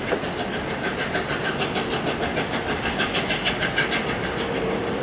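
Three-cylinder steam locomotive 60163 Tornado working a train of coaches at low speed, its exhaust beating in a quick, even rhythm of hissing chuffs. A steady, held tone comes in near the end.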